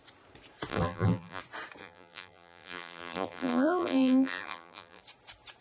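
Two dull knocks on a wooden tabletop about half a second in, then a short wordless hum, with light clicks of small buttons and paper being handled.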